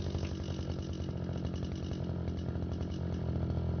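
Zenoah Komatsu G3K brush cutter's 34cc two-stroke engine (36 mm bore), running steadily.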